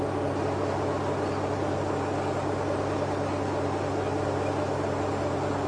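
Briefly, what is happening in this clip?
Diesel railcar engine idling while the train stands, a steady low hum.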